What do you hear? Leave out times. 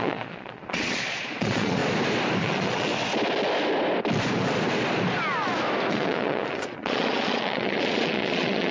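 Sustained automatic gunfire in a film battle scene.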